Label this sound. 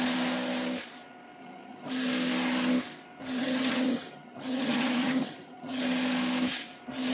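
plasma cutter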